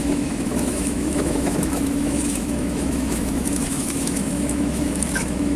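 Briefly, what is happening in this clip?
Hyundai hydraulic excavator running steadily while working its arm and bucket, heard from the cab: a constant engine drone with a high hiss that swells and fades at times.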